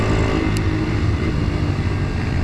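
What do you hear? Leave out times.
Ohvale mini GP motorcycles' small single-cylinder four-stroke engines running low on the grid.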